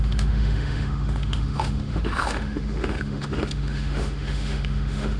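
People chewing and biting into papaya salad and grilled shrimp close to the microphone, with scattered short crunches and clicks.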